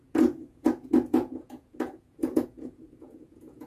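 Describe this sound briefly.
Irregular clicks and taps of a small screwdriver and fingers working on a plastic timer relay while a wire is fastened into one of its terminals.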